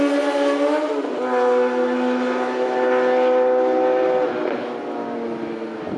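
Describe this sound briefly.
Honda CBR600RR sport bike's inline-four engine at speed.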